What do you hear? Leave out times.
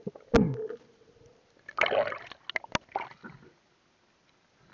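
Water sloshing and gurgling around an underwater camera, in irregular bursts, over a faint steady hum.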